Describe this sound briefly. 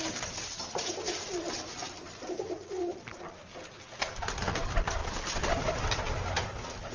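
A loft full of domestic high-flying pigeons cooing, many calls overlapping throughout.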